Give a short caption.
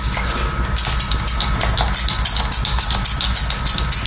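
Olive oil crackling and spitting in a hot nonstick pan.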